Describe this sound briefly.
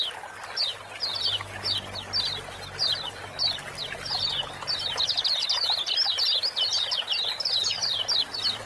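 Kecial kuning white-eyes giving a dense, rapid run of short, high 'ciak-ciak' chirps, several birds calling over one another, over a steady trickle of running water.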